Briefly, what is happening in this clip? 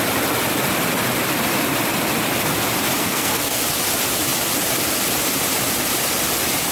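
Waterfall.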